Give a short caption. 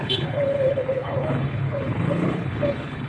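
Road traffic noise heard from a motorcycle in slow traffic: a steady low rumble of car and motorcycle engines.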